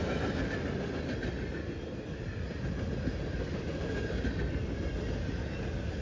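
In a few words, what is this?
freight train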